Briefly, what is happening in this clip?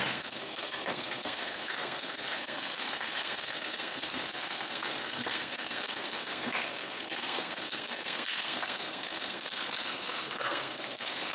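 Grated potato rösti sizzling steadily in a frying pan over a low heat, with occasional clinks and scrapes of a metal utensil against the pan and the steel cooking rings.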